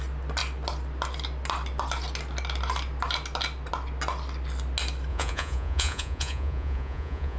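Steel spoon scraping and clinking against the inside of a stainless steel mixer-grinder jar as ground spice paste is scooped out, in many quick taps and scrapes that stop about six seconds in. A low steady hum runs underneath.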